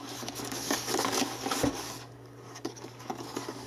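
Gaming headset being lifted out of its cardboard box insert by hand: light rustling of cardboard and plastic with scattered clicks and knocks, and one dull thump a little before halfway.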